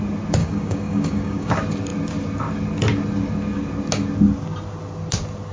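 Plastic K'nex rods and connectors clicking and snapping as they are fitted together by hand: about eight sharp, separate clicks, the loudest about four and a half seconds in.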